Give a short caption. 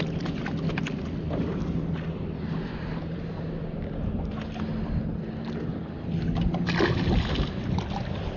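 Handling noise as a hooked lizardfish is unhooked by hand on a boat: small clicks and knocks over a steady low motor hum.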